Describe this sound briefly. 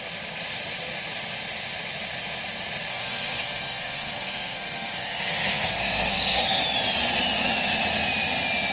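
Fox-type ultralight helicopter's engine running on the ground with a steady high-pitched whine.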